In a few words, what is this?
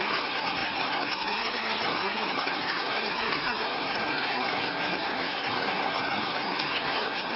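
rushing water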